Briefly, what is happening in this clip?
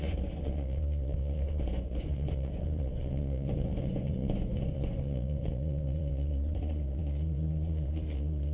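A vehicle's engine and running noise heard from inside the cabin while driving slowly over a dirt and grass track. The engine note shifts up and down several times as the speed changes, with some light rattling.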